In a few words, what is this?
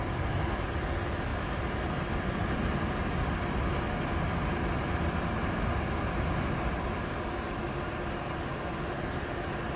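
hair dryer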